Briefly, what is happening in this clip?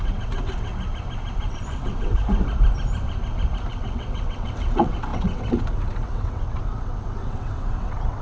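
Fishing reel being wound in.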